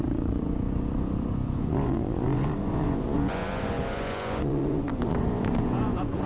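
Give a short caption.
Husqvarna 701 supermoto's single-cylinder engine pulling along an open road, its pitch rising and falling as the rider works through the throttle and gears.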